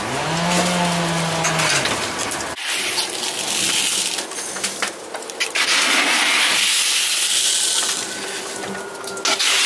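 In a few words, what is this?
spoon stirring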